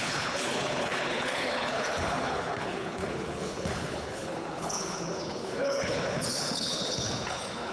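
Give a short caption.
Basketball being dribbled and bouncing on a hardwood court, with short high-pitched squeaks of sneakers on the floor and indistinct players' voices, all in a reverberant gym.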